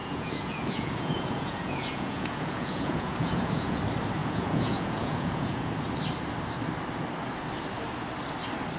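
A steady low rumble that swells for a few seconds near the middle, with birds chirping in short high calls throughout.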